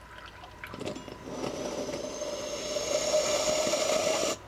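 Fuel running out of a removed fuel filter into a plastic measuring beaker: a few small drips, then a steady pouring stream from about half a second in that stops abruptly near the end.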